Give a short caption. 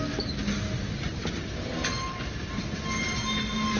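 Freight train tank cars rolling slowly past, over a steady rumble. Their steel wheels squeal in thin, shifting tones that keep starting and stopping.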